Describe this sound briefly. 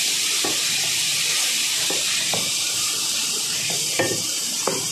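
Chopped onion, garlic and ginger-garlic paste sizzling in hot oil in a stainless steel pan, with a wooden spatula scraping and knocking against the pan as it stirs.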